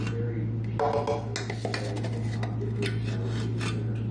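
Measuring spoon scooping baking powder from its can, with a quick run of ringing metallic clinks about a second in as it knocks against the can, then softer scrapes and clicks.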